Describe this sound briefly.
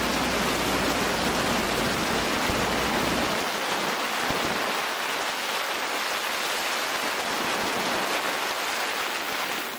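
Heavy wind rushing over an outside-mounted camera on a ski-equipped Husky A-1C light aircraft in flight.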